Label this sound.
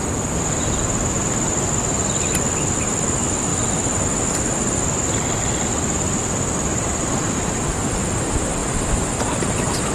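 insects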